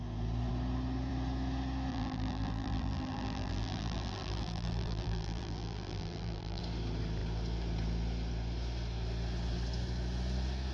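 Bobcat T320 compact track loader's diesel engine running steadily while the machine drives on its tracks and works gravel, its pitch dipping slightly a few seconds in.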